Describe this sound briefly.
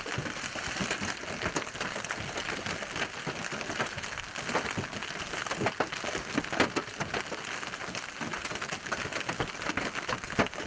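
Heavy hail and rain falling in the core of a supercell thunderstorm: a steady rush of rain peppered with many sharp knocks of hailstones striking.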